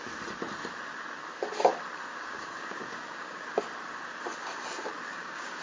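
Light knocks and taps from a plastic dough tray being handled as soft pizza dough balls are set into it, the loudest about one and a half seconds in, over a steady faint room noise.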